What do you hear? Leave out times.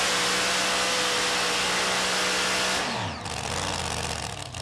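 Supercharged engines of super modified two-wheel-drive pulling trucks running hard.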